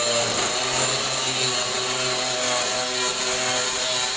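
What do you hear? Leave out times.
Angle grinder running at full speed with a steady high whine, its cutting wheel biting into steel for most of the stretch with a lower hum under the load.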